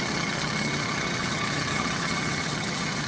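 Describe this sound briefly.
Two-stroke motorized-bicycle kit engine idling steadily.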